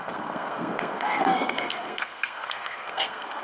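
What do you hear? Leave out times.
Spectators' noise and chatter.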